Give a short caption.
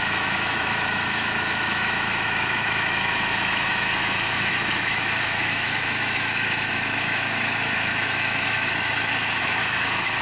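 2004 Carlton SP4012 stump grinder running steadily, its engine droning while the spinning cutter wheel works at a stump.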